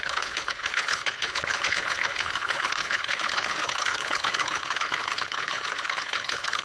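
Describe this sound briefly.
Sentro 48-needle knitting machine being hand-cranked, with a fast, steady stream of plastic clicking as the carriage runs round the needles knitting rows.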